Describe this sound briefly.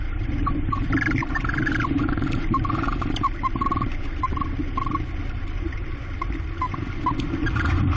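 Tawny owls in a nest box making soft, short, high chirping calls in scattered clusters.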